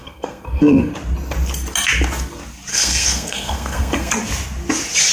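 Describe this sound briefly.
Slurping of instant noodles in broth.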